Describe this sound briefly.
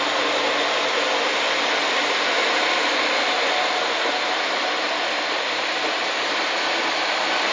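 JNR KiHa 40-series diesel multiple unit rolling slowly along a station platform as it pulls in.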